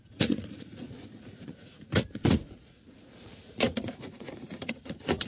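Hard plastic interior car trim panel beside the centre console being pulled back and handled, giving about six sharp plastic clicks and knocks with rustling in between.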